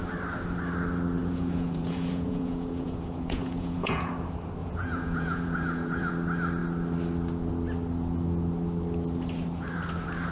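Wire strippers snipping and pulling insulation off a small wire, two sharp clicks about three and a half and four seconds in, over a steady low hum and faint wavering higher sounds that come and go.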